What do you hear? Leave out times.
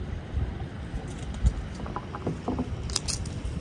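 Garlic cloves being peeled with a small knife: scattered crisp clicks and crackles from the papery skins and the blade, over a steady low rumble.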